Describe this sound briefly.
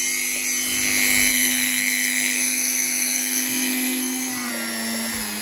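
Hand-held rotary tool running at high speed, grinding the cast aluminium ports of a Mercedes M110 cylinder head. It gives a steady whine that dips briefly in pitch a few times as the bit is pressed into the metal.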